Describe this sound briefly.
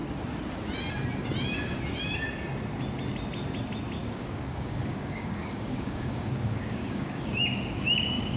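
Common blackbird calling.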